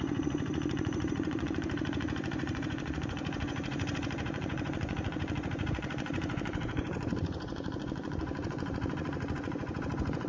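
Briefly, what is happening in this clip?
Kubota RT140 single-cylinder diesel engine of a walk-behind two-wheel tractor running steadily under load as it drags a levelling board through paddy mud.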